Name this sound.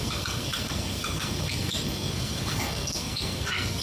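parrotlet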